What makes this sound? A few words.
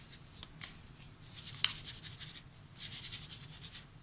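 wiping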